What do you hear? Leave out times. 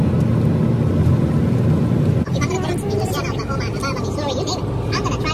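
Steady low engine and road rumble inside a moving bus.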